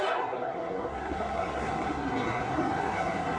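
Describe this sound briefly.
Union Pacific diesel freight locomotives sounding their air horns, a chord of several notes, in long blasts for grade crossings: two long blasts.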